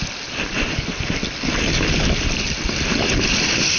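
Stream water flowing and splashing, with wind buffeting the microphone and low handling rumble; the splashing grows stronger near the end.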